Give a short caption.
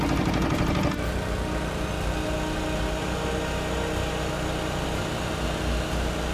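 An engine running with a fast, even pulse.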